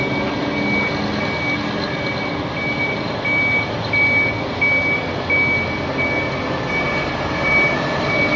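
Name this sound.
reversing alarm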